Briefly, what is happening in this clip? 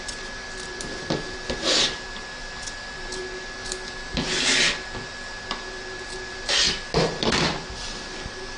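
Small pinch-action precision scissors trimming fabric close to an embroidery stitch line, with handling of a plastic embroidery hoop: a few scattered quiet snips and knocks.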